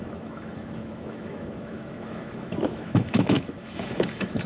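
Steady low wind and water noise, then from about three seconds in a quick series of sharp knocks and clunks as the angler moves and handles gear in a plastic fishing kayak.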